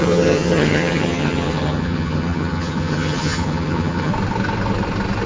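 Heavy truck engine running low and steady as the truck moves slowly forward past the listener.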